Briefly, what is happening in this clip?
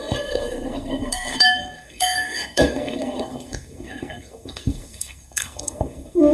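Metal spoons clinking and scraping against ceramic bowls of porridge, with chewing and mouth sounds.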